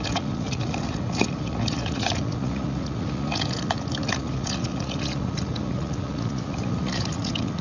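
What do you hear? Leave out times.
Spatula scraping and tapping inside a ceramic egg cooker, loosening cooked egg: faint scrapes and a few light clicks, over a low steady hum.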